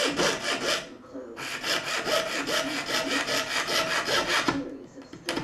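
Fine drill bit in a hand pin vise twisted back and forth, drilling a small hole through a thin throwbar strip for a hinged switch point's pivot spike: quick scraping strokes, about six a second. The strokes stop briefly about half a second in, run on until near the end, then come only now and then.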